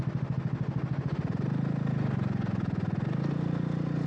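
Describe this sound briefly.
Wolf Rugby 150cc scooter's engine running at low speed.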